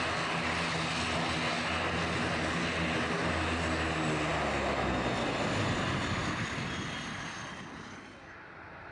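ATR 72-600's Pratt & Whitney PW127M turboprop engines running at low power on the stand: a steady propeller hum under a high turbine whine that sinks slightly in pitch. The low hum stops about five seconds in, and the whole sound falls away between seven and eight seconds in.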